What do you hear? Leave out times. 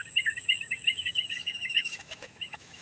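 Continuous high chirping of wild creatures, a fast pulsing trill that goes on steadily, over a steady high hiss.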